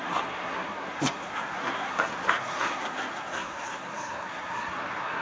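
Finnish Lapphund at play giving a string of short yips, the loudest about a second in, with a few quieter ones after it, over a steady background hiss.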